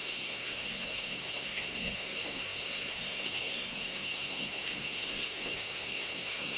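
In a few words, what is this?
hiss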